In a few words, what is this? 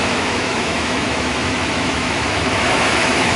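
machinery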